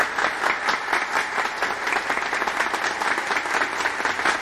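A crowd applauding, steady dense clapping.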